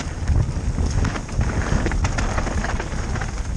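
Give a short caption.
Mountain bike riding down a dirt trail, heard from a camera on the bike or rider: wind buffeting the microphone over a steady rumble of tyres on the ground, with many short clicks and rattles as the bike goes over bumps.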